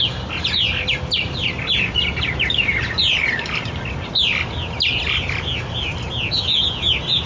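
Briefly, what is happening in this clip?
A flock of purple martins chirping and chattering around their gourd houses.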